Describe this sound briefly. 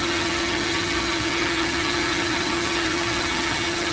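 Wintech oscillating-blade foam profiler running steadily as it spiral-peels a foam block: a steady machine whine with a high tone and a low hum, and a motor tone rising and falling a few times.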